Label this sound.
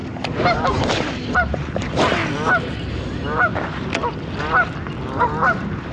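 goose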